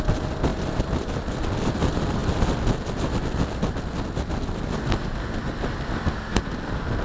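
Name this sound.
car wind noise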